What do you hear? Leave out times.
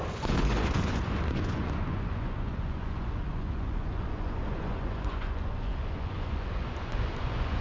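Continuous deep rumble of the concrete cooling towers collapsing after their implosion.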